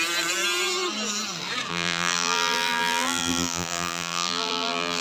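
Several radio-controlled racing powerboats running at speed, their high-revving engines whining together and gliding up and down in pitch as they throttle and turn. A brief low rumble of thumps comes about three seconds in.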